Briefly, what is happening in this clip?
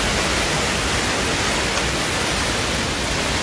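Muddy floodwater rushing down a street in a fast torrent: a loud, steady rushing of water.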